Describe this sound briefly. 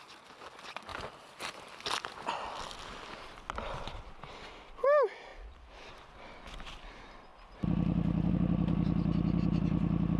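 Knocks and rustling of a camera being handled close up, with footsteps.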